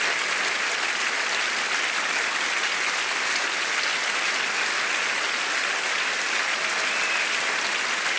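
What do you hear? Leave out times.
Seated audience applauding: the clapping breaks out suddenly and keeps up at a steady level.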